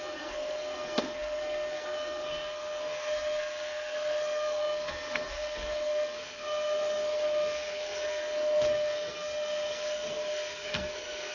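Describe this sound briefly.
IonVac cordless handheld vacuum running steadily with a constant whine, sucking dead flies and debris off a window sill. A few light knocks sound over it.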